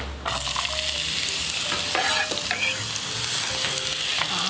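Chopped onion sizzling in hot oil in a frying pan, the sizzle starting suddenly about half a second in as the onion goes in, then holding steady while it is stirred with a wooden spatula.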